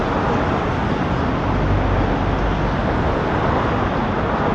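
Steady highway traffic noise: a continuous rush of passing vehicles with a low rumble underneath.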